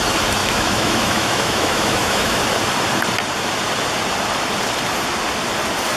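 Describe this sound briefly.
Steady rushing hiss of outdoor ambience.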